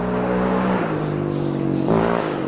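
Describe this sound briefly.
Yamaha Raptor 700R ATV's single-cylinder engine approaching at full throttle, its revs climbing again and again and breaking off sharply at each gear shift.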